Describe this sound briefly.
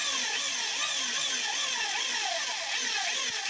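Electric drill boring into steel, running continuously with a squealing whine whose pitch wavers rapidly up and down.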